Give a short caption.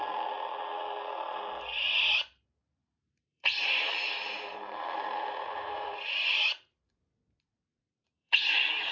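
Lightsaber replica's sound board playing the "Vindicate" sound font's power-on and power-off sounds. Three ignitions, each a sudden blast that settles into a steady hum. The first two end in a swelling retraction that cuts off, and the third ignition hums on.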